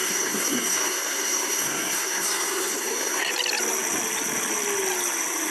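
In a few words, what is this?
water pouring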